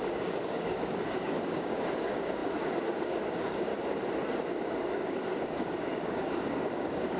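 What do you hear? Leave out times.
R68A subway train pulling out of an underground station and running past close by: a loud, steady rolling rumble of wheels on rail.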